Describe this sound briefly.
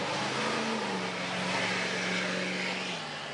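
Hummer H1's 6.5-litre turbodiesel V8 driving off, with a high whistle rising and falling over the engine.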